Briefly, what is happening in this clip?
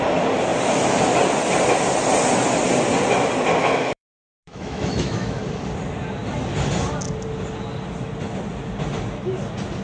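Bombardier T1 subway train in a station, its motor whine and wheel-on-rail noise growing louder, with a high hiss at the loudest part.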